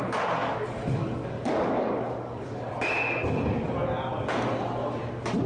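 Baseballs smacking into catchers' mitts: sharp pops about every two seconds, echoing in a large indoor hall. A brief high beep sounds about two and a half seconds in.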